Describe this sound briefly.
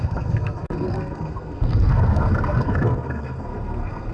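Scuba divers breathing through their regulators underwater.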